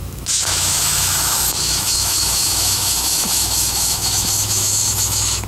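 A faint, steady scratchy hiss that starts abruptly about half a second in and stops abruptly just before the end, with a low hum underneath.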